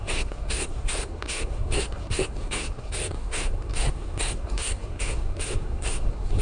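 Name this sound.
spray paint can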